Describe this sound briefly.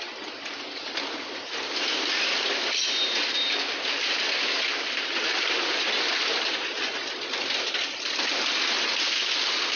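Excavator loading demolition rubble into a steel tipper truck: continuous clattering and scraping of debris.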